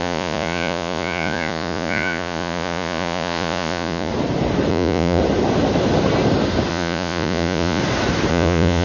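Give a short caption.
Lake Michigan waves breaking and washing up a sandy shore, a steady rush of surf.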